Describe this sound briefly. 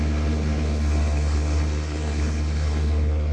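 A farm machine's engine running steadily with a low rumble while bedding is spread in the freestalls.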